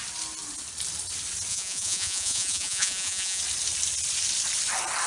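Dairy cows lowing, a low drawn-out moo, over a steady hiss that grows louder near the end.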